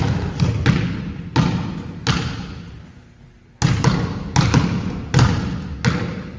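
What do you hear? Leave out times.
Basketballs bouncing on a hardwood gym floor as young children dribble at an uneven pace, each bounce echoing in the hall.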